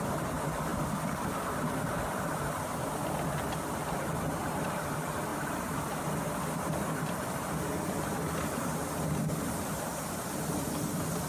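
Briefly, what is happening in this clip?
7¼-inch gauge miniature live-steam Britannia locomotive running with its passenger cars: a steady hiss of steam over the rumble of the train on the track.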